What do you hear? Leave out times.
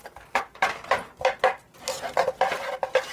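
Kitchen tongs knocking against a small pan to tap diced garlic out into a sauté pan.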